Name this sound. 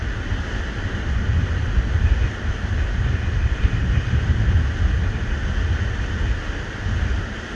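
wind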